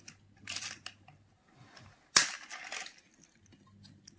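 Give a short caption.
Small screwdriver and fingers working on a Tomy Plarail toy train's plastic motor chassis: scattered faint clicks and scrapes.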